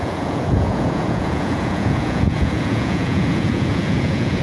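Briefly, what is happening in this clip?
Rough sea surf breaking and washing up a pebble shore in continuous swells, with wind buffeting the microphone.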